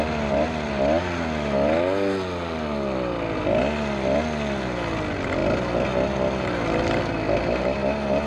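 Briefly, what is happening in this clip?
Stock two-stroke engine of a motorized bicycle under way.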